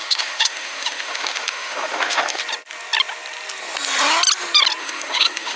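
Electrical tape being pulled off the roll and pressed around a cardboard box, a scatter of small crackles, clicks and squeaks.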